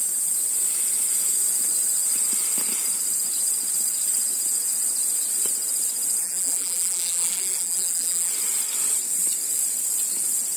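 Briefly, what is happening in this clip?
Steady, high-pitched chirring of an insect chorus.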